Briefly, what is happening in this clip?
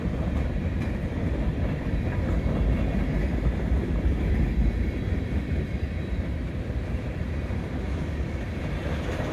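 Cars of a Norfolk Southern manifest freight train rolling past: steel wheels running on the rails in a steady, deep rumble.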